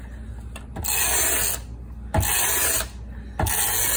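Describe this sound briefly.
Tape runner drawn along the edge of a paper notepad cover in four strokes.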